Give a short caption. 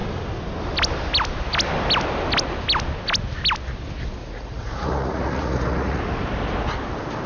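Surf washing onto a sandy beach, with wind on the microphone.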